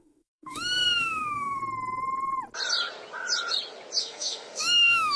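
Kitten meows processed to sound as if meowed into a spinning electric fan. A short falling meow, then a long meow that rises and slowly falls over a whirring hiss, then a run of short choppy, fluttering meow fragments, and a last falling meow near the end.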